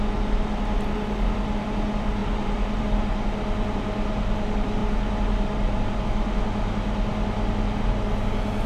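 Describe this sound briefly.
Steady machine hum like a running fan: a low drone with a few faint higher tones held over an even hiss.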